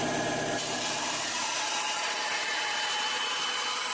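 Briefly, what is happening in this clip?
Bandsaw running and cutting through the plastic body of a Nerf crossbow.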